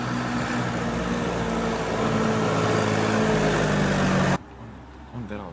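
A tractor engine running as the tractor drives along the road pulling a large farm machine, growing slowly louder as it comes closer. The sound starts and stops abruptly.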